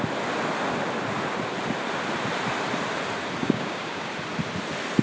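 Ocean surf breaking steadily, with wind buffeting the microphone in low thumps. It cuts off suddenly near the end.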